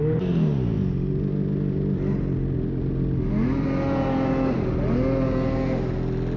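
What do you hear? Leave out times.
Ski-Doo Summit Gen 5 snowmobile with the turbocharged 850 two-stroke engine, running hard through snow. The engine pitch rises and falls again and again with the throttle, climbing highest a few times.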